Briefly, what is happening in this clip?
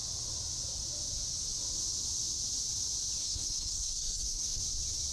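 A steady, high-pitched chorus of insects droning without a break, with a low rumble underneath.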